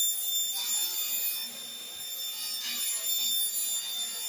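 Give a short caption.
Ridgid table saw running with the dust collector on, ripping quarter-inch plywood underlayment into strips: a steady high whine with noise.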